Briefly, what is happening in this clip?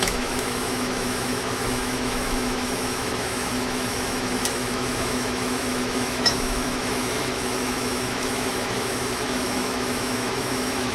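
Mini lathe running with a steady motor hum and a few light clicks as the tool is set.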